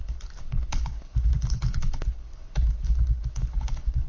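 Typing on a computer keyboard: a quick run of keystroke clicks coming in bursts with brief pauses.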